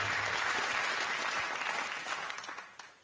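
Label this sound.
audience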